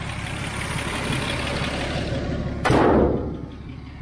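Vehicle noise building for a few seconds, then a car door slamming once, loud and sharp, about two and a half seconds in, with a short ringing fade.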